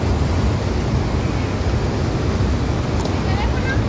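Steady rush of river water spilling over a long concrete weir and running through a shallow rocky riverbed, with wind on the microphone adding a low rumble. Faint voices come in near the end.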